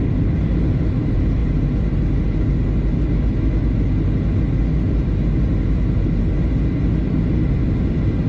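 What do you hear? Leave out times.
Airliner cabin noise during the approach: a steady low rumble of engines and airflow, with a faint steady whine above it.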